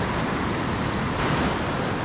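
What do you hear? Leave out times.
Ocean surf breaking and washing in foam over a rocky shore ledge: a steady, loud rush of water.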